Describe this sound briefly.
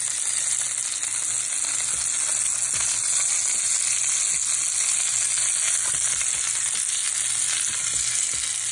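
Chicken breasts searing in butter in a skillet over fairly high heat: a steady frying sizzle with fine crackling spatters throughout.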